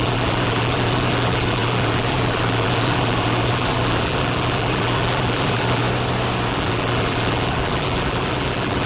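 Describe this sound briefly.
Oliver 1955 tractor engine running steadily at a constant pitch as the tractor drives across the field, heard from the seat.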